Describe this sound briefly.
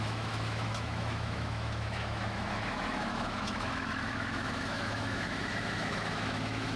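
Heavy diesel earthmoving machinery running steadily.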